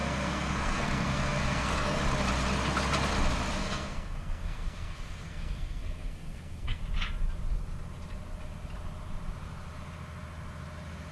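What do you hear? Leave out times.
New Holland T9.560 tractor's diesel engine pulling under load, with the steady hiss and rattle of a disc harrow working through stubble.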